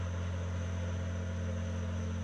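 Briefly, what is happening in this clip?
Diesel shunting locomotive's engine droning steadily with a deep hum as it hauls a long train of open freight wagons slowly past.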